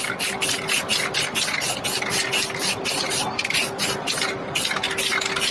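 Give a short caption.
Aerosol spray-paint can hissing in many short, quick bursts as paint is sprayed onto a flat metal plate.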